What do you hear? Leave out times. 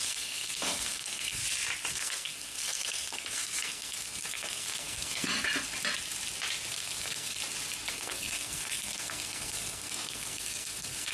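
Spatchcocked poussins sizzling as they sear on a hot hard-chrome steel plancha, with clicks and scrapes of metal tongs and spatula.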